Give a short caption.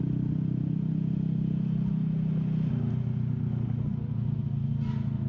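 A small motorcycle's engine running under way, recorded on the bike itself, its pitch rising and falling as the throttle changes.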